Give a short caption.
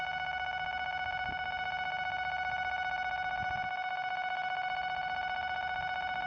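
A loud, steady high-pitched tone with overtones, unchanging throughout, over a faint low rumble.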